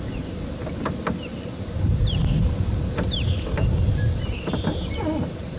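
Hobie Pro Angler 14 kayak moving slowly over calm water: a low rumble with scattered light clicks and knocks from the boat. A couple of short, falling bird chirps come about two and a half seconds in.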